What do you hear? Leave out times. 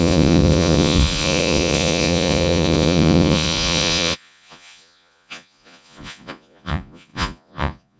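Bench grinder motor running with its spinning wheel grinding a small steel part held in locking pliers. The motor hum and grinding noise change as the part is pressed on harder and shifted.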